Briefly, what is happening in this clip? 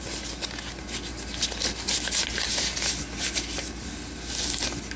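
Paper rustling as a card and its envelope are handled and folded, with scattered small crinkles and clicks over a steady low hum.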